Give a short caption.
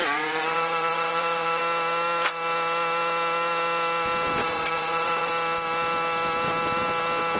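Portable sawmill's gas engine running steadily while sawing a pine log.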